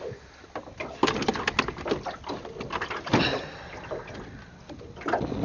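A quick run of clicks and knocks from gear being handled in a small aluminium fishing boat, with more scattered knocks after it.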